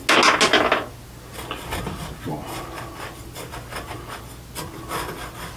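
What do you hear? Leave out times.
Small pebbles and gritty bonsai substrate clattering and scraping.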